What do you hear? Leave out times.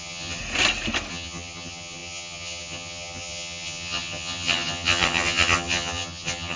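Diesel engine of a JCB 140 tracked excavator running steadily under load while its bucket digs through stony soil and roots, with irregular knocks, scrapes and cracks of rock and wood.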